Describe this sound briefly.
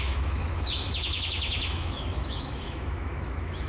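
Small songbirds chirping and singing in repeated bursts of quick, high trills, over a steady low rumble.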